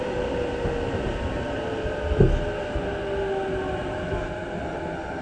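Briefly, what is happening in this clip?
Inside an E233-5000 series electric train slowing for a station stop. The traction motors' whine falls slowly in pitch over the running noise of the car.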